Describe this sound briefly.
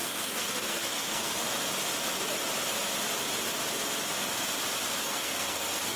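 Motor and propeller of a kinetic airship sculpture running steadily.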